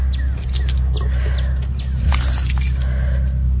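Galvanized steel chain links and a metal carabiner clinking and jangling as they are handled, with a louder burst of jangling a little past halfway.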